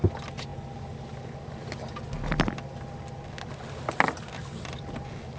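Boat engine running steadily in a low hum, with a few brief knocks and clicks over it. The sound drops out completely for a moment near the end.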